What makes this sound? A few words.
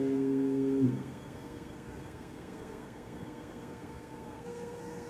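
ship horn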